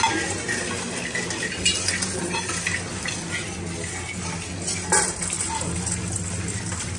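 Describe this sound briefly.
Rice grains pouring and scraping on metal mandala offering plates, with metal rings clinking, as several people build mandala offerings.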